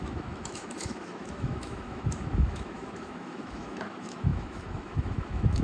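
Two people eating with their hands: chewing and mouth noises while steamed momos are torn apart, with scattered small clicks and a few low thumps against the table.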